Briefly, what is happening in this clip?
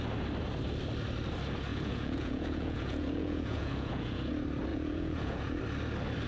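GasGas enduro dirt bike engine running while being ridden, its pitch rising and falling with the throttle.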